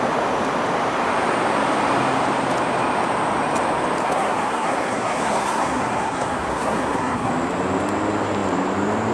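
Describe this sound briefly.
Steady hiss and rumble of road traffic on an elevated expressway.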